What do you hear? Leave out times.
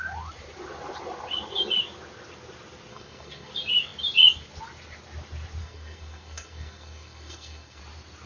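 Small birds chirping on and off.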